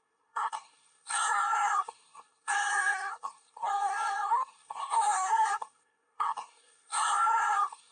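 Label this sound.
baby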